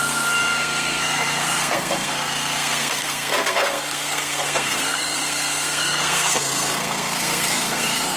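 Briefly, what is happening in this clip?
Engine-driven hydraulic log splitter running steadily.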